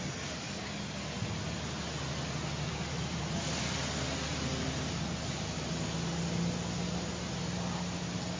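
City street traffic: engines of cars and motorbikes running over a steady hiss of road noise, swelling briefly about three seconds in.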